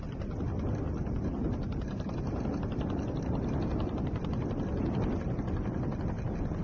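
Strong wind buffeting the microphone over open water: a steady, rumbling noise with no clear engine note.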